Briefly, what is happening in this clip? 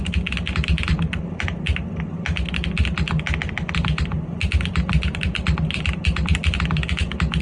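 Typing on a GEONWORKS F1-8X V2 mechanical keyboard with Sarokeys BCP switches, an aluminium plate with plate foam, lubed screw-in stabilisers and GMK Apollo keycaps.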